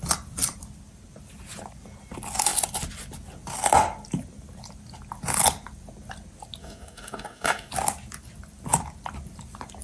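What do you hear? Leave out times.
A puppy chewing and crunching a raw carrot: irregular crisp crunches with a few much louder single bites scattered among them.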